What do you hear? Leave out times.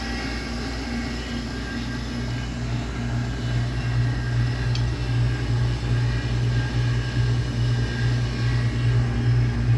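Van Norman 304 brake drum lathe running: its electric motor and spindle drive give a steady low hum with a slight pulsing flutter.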